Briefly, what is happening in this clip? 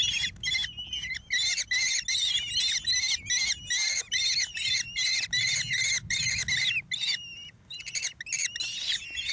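Common kestrel nestlings giving shrill, rapid begging calls almost without pause as they are fed in the nest box.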